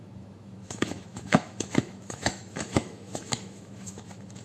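Flesh and Blood trading cards being flicked through by hand, one card after another. An irregular run of sharp card snaps, several a second, starts about a second in.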